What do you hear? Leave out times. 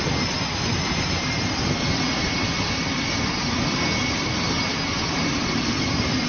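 F/A-18 Super Hornet jet engines (twin GE F414 turbofans): a loud rush of jet noise as a jet lands. After abrupt cuts this gives way to the steady high whine of jets idling and taxiing.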